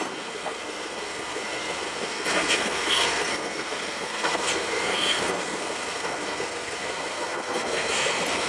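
Stampe SV4B biplane's engine running steadily, heard from the open cockpit, getting a little louder about two and a half seconds in. A couple of short high squeaks come through over it.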